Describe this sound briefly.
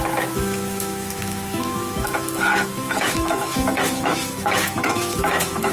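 Mustard seeds, urad dal and dried red chillies sizzling in hot oil, with many small crackling pops, while a wooden spatula stirs and scrapes the pan.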